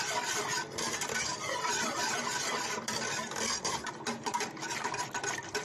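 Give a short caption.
Wire whisk beating a thin liquid in an aluminium saucepan: a continuous rapid scraping and clinking of the wires against the metal pot as the mixture cooks and thickens.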